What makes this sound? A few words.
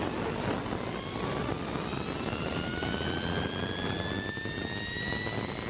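compressed air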